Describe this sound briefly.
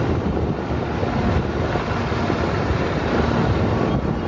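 Wind buffeting the microphone over the running engine and road noise of a motorcycle being ridden at a steady pace.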